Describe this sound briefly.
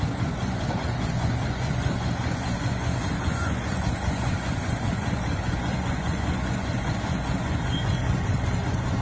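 Steady running of diesel engines: a Komatsu PC50FR mini excavator working its boom and clamshell grab, and an old homemade three-wheeled công nông farm truck's single-cylinder diesel idling while it waits to be loaded.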